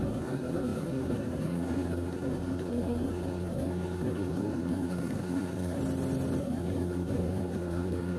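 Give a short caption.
Honda Astrea Legenda motorcycle's single-cylinder four-stroke engine running as it is ridden, its note rising slowly.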